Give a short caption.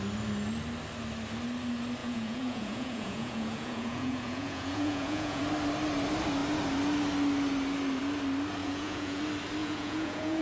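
Super stock diesel pickup trucks pulling a sled under full load: the engine is held at high revs with a wavering note while the turbocharger whistle climbs slowly to a high pitch.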